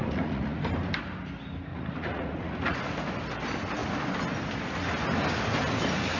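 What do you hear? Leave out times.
Demolition excavator's diesel engine running steadily while it breaks up a building.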